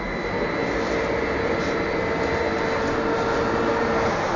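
Inside a moving trolleybus: the steady whine of the electric traction drive over road and tyre noise. The whine eases off near the end.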